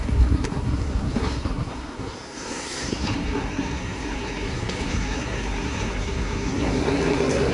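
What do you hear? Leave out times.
Vehicle engines and traffic on a street.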